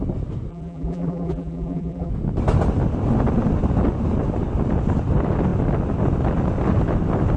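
Passenger train running at speed, heard from an open coach door: wheels rumbling and clattering on the track, with wind buffeting the microphone. It gets louder about two and a half seconds in and stays loud.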